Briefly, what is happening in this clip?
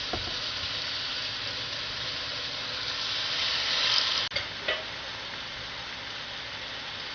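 Marinated chicken pieces sizzling as they shallow-fry in hot vegetable oil in a non-stick skillet.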